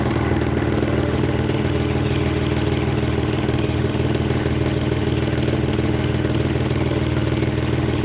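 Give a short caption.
Outrigger boat's (bangka's) engine running at a steady, unchanging pace, a constant low drone.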